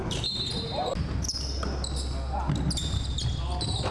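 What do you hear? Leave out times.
Basketball bouncing on a hardwood gym floor amid voices, with a deep steady bass tone underneath for long stretches.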